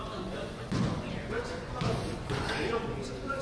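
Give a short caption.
Basketball bounced on a wooden gym floor before a free throw.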